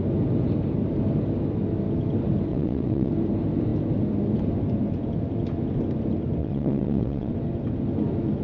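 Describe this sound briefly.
Steady rumble of a coach cruising at speed, heard from inside the cabin: engine hum and road noise.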